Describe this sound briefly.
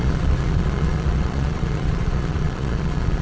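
Aircraft engine starting up: a few faint clicks.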